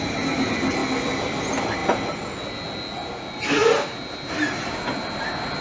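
Stadler FLIRT electric multiple unit standing at the platform, its on-board equipment giving a steady hum with a thin high whine. A brief louder sound stands out about three and a half seconds in.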